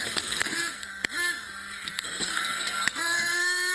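Nitro RC buggy's small two-stroke .21 engine revving: its pitch swings up and down, then holds high and steady for about a second and a half near the end as it runs at speed.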